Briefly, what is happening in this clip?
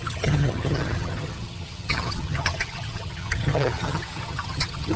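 Kayak paddling: water splashing and dripping off the paddle blades in irregular strokes.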